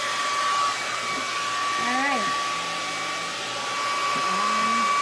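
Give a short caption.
Handleless handheld hair dryer running steadily on high: a continuous rush of air with a steady motor whine.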